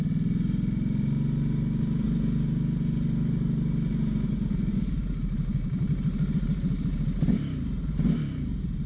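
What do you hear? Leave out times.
Ducati Hypermotard 796's air-cooled L-twin running at low speed through Termignoni slip-on exhausts, heard from on the bike.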